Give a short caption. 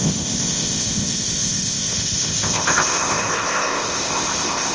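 Mercedes-Benz truck diesel engine running on a test bench at its first start, heard as a steady hiss with a low hum underneath.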